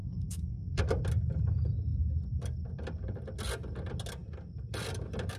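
Ratchet wrench clicking in short bursts of strokes as a bolt is turned, over a steady low rumble.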